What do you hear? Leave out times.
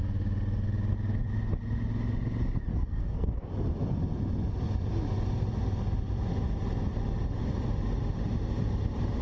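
Honda Africa Twin adventure motorcycle engine idling.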